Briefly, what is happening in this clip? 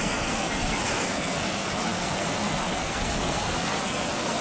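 A full lake spilling over a low concrete overflow weir: a steady rush and splash of falling water.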